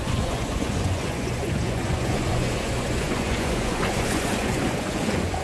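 Wind buffeting the microphone over small sea waves washing against shore rocks.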